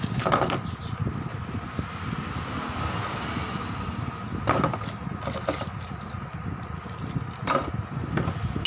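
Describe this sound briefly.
Heavy steel impact sockets handled and set down in a hard plastic tool case: scattered clacks and knocks, about seven in all, over steady background noise.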